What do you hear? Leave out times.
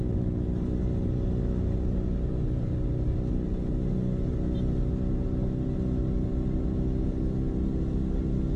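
Vespa PX 150's single-cylinder two-stroke engine running through a DRC Victory racing exhaust while accelerating through the gears.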